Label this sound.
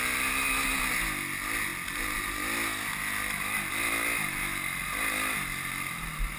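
dirt bike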